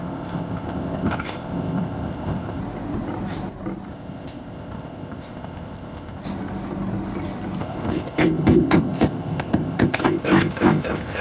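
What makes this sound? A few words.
whisk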